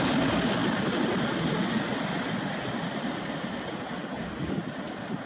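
Class 37 diesel locomotive 37099 passing close as a light engine, its English Electric V12 diesel engine running, then moving away with the noise fading gradually.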